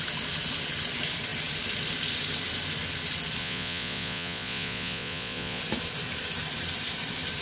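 Kitchen faucet running a steady stream of water over kale into a stainless-steel sink, heard faintly as an even hiss.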